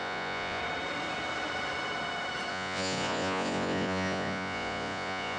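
JNR DD51 diesel-hydraulic locomotive running at low speed while shunting cement tank wagons, a steady engine sound laced with thin high squealing tones from the moving train. About two and a half seconds in, a loud rushing, clattering noise lasts for about a second, then fades back to the steady running sound.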